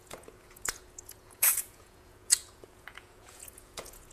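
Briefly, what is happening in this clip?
Close-miked eating sounds: rice and mutton curry being kneaded by hand on a steel plate and chewed, wet and squishy, with scattered sharp clicks and a faint steady hum underneath.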